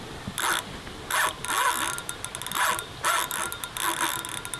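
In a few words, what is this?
fishing reel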